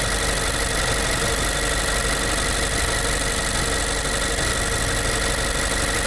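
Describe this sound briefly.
A 2018 Honda Accord's 1.5-litre turbocharged four-cylinder engine idling steadily.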